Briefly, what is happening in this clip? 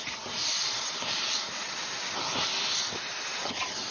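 Vacuum cleaner hose nozzle sucking air with a loud, steady hiss as it is worked over a car's cup holders, centre console and dashboard. The hiss swells and dips as the nozzle meets and leaves surfaces.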